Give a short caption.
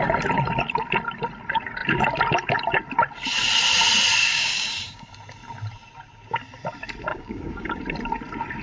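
Scuba regulator breathing underwater.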